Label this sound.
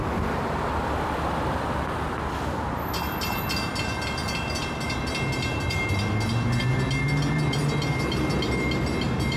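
crossing bell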